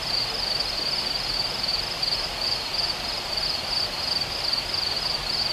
Lone Pine, CA, USA - Crickets on Owen's River Bank
Metabolic Studio Sonic Division Archives:
Recording of crickets taken at night on bank of Owens River. Recorded on Zoom H4N
14 August 2022, 22:00